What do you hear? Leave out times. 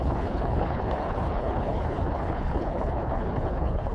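Steady, low rushing of wind over the microphone of a camera mounted on a hang glider's wing in flight.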